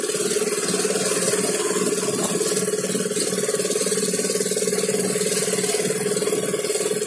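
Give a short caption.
Steady road and engine noise of a moving vehicle with a low, even hum.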